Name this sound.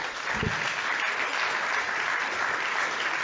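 applause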